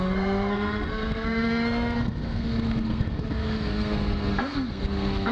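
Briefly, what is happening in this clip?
Honda CBR sport bike engine pulling up through the revs.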